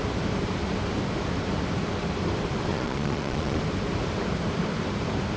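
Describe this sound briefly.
Small waterfall pouring into a rocky pool: a steady, even rush of falling and flowing water.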